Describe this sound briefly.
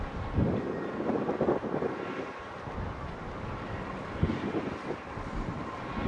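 Wind buffeting the microphone in irregular gusts, over a steady background rumble.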